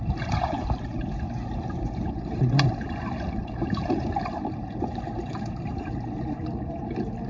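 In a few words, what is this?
pool water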